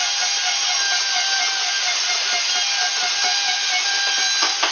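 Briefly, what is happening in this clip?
Maktec MT362 electric plunge router running at full speed, a steady high whine over a hiss as the bit cuts into the wooden board.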